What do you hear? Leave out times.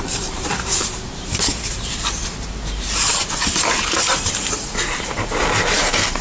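Hands handling a fabric Hobonichi techo cover and a paperback notebook.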